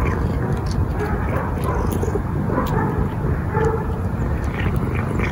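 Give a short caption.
Cat eating dry kibble: scattered crunching clicks and short chewing sounds over a steady low rumble.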